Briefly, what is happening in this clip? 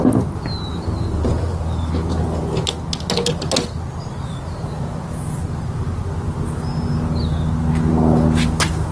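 A rubber wiper refill being slid into the metal channel of a rear window wiper blade, heard as intermittent soft scrapes and sharp little clicks of rubber and metal. A steady low hum runs underneath, with faint bird chirps.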